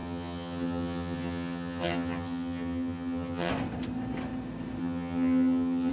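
Excavator engine and hydraulics running steadily under working load, heard from inside the cab as a steady drone. Two short rushing sounds come about 1.9 and 3.5 seconds in, and the engine note swells briefly about 5.5 seconds in.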